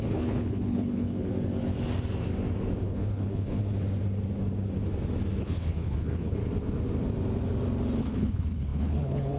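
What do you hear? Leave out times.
A long procession of motorcycles riding slowly past one after another, many engines running at once, their pitch rising and falling as each bike nears and goes by, with occasional blips of the throttle.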